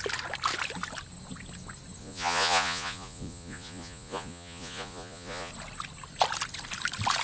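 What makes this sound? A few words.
water splashing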